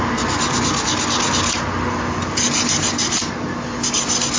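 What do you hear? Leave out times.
A knife blade scrapes a small die-cast toy part in runs of quick rasping strokes, with a few light clicks.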